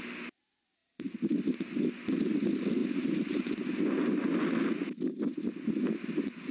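Osprey chicks food-begging over a loud, steady rushing noise on the nest camera's microphone. The sound cuts out for about half a second near half a second in.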